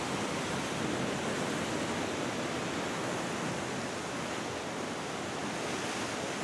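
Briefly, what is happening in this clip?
Rough sea: waves breaking and churning into white foam, a steady rush of surf.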